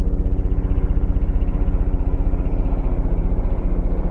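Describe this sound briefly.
Helicopter main rotor running steadily, its blades giving a rapid, even beat of low-pitched pulses over a steady hum. This is the impulsive low-frequency blade noise, from rotor-wake interaction, that gives helicopters their wop-wop sound.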